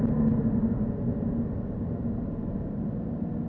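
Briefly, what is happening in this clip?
Car engine running as the car is driven, a steady low pitch over a constant rumble of road noise.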